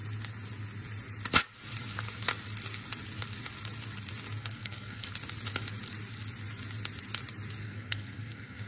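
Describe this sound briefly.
An egg frying in hot oil in a pan.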